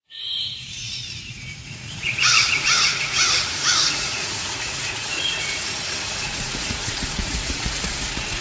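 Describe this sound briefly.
Birds chirping over a steady outdoor ambience.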